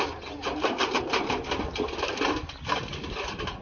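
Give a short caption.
Husky puppy pawing and splashing water in a stainless steel bowl.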